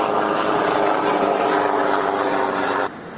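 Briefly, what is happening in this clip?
Helicopter flying overhead.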